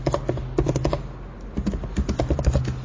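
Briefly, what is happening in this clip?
Typing on a computer keyboard.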